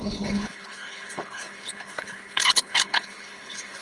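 Soldering iron melting solder and flux on the pins of a USB port to desolder it from a power bank module: faint scattered clicks, then a short burst of high, squeaky sizzling about two and a half seconds in.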